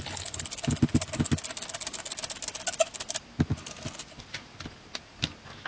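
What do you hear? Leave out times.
Small clicks, taps and scrapes of hard plastic parts being handled and screwed together: an RC crawler's plastic roof rack assembled by hand with small screws. Scattered light clicks throughout.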